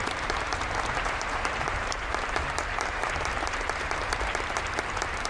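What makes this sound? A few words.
audience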